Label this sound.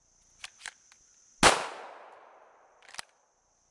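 pistol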